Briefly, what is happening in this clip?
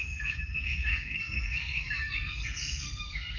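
Birds chirping and calling in a busy, overlapping chorus, over a steady low rumble.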